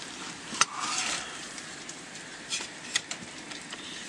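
Hurricane wind and rain as a steady rushing noise, broken by a few sharp cracks, the loudest about a second in.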